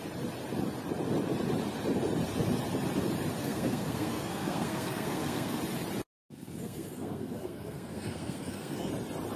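Surf breaking and washing over a rocky shore, with strong wind buffeting the microphone. The sound cuts out completely for a moment about six seconds in, then carries on.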